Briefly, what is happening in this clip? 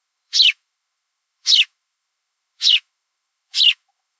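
House sparrow chirping.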